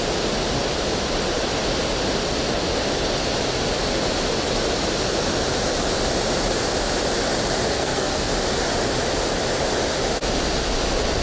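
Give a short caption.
Large waterfall with a heavy flow: a steady rush of falling water.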